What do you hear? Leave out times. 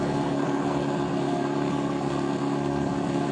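Portable fire pump's engine idling steadily, warmed up and waiting for the attack to start.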